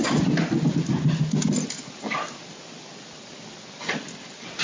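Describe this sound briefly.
A pug making dog sounds.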